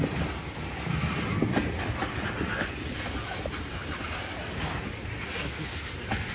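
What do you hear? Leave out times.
Freight train tank cars being shoved past on the rails. Their wheels click and knock over the rail joints.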